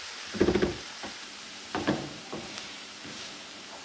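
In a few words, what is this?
frying pan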